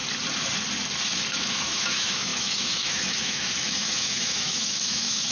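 Chicken pieces frying in desi ghee and their own released juices in a steel pot, a steady sizzle.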